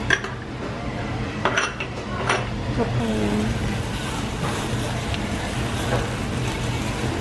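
Metal tongs clicking against a charcoal grill's wire mesh three times as raw meat is laid on, then, from about three seconds in, a steady hissing sizzle of meat cooking over the charcoal.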